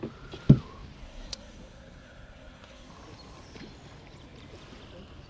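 A single hard thump about half a second in, with a few lighter clicks, over steady low background noise.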